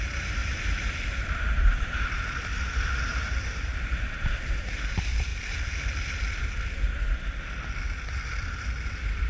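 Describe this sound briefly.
Wind buffeting the microphone of a body-worn action camera.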